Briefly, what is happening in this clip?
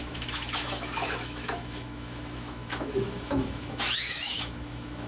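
Wet sponge scrubbing across the mesh of a silkscreen to wash out leftover ink with water: a few soft water sounds first.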